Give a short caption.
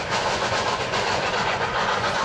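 LNER A4 Pacific 4464 Bittern, a three-cylinder steam locomotive, passing under steam with a train of coaches.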